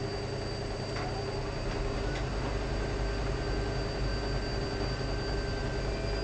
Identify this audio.
Sound effects > Objects / House appliances
Washing machine centrifuge 2
Our washing machine doing its water-extraction business on clothes being laundered.
washer, laundry